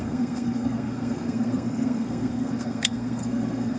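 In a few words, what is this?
wiring connectors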